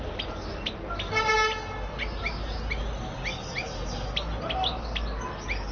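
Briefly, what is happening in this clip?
Caged canary and European goldfinch chirping and twittering: many quick, short calls and sliding notes, over a steady low rumble.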